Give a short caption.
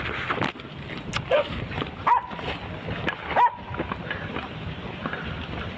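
Hunting dogs yelping on the chase.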